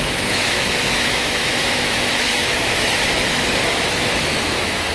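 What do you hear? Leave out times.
High-pressure water jet from a self-service car-wash lance hissing and spattering on a motorcycle and the wet concrete floor, with a steady hum under it.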